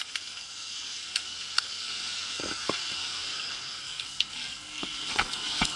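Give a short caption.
Skis scraping loudly over packed snow as they touch down on a chairlift unloading ramp.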